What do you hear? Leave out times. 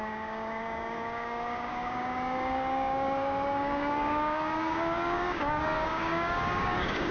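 Kawasaki Ninja H2's supercharged inline-four engine under way.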